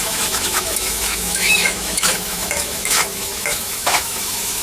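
Tiger prawns sizzling as they fry in oil in a kadai, with a spatula stirring them and scraping and knocking against the pan about seven times.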